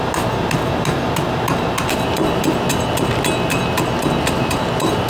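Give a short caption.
Small metal hand cultivator scratching through dry compost and breaking up its clumps.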